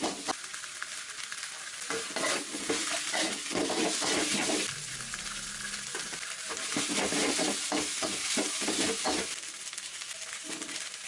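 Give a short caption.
Stir-frying nasi goreng in a metal wok.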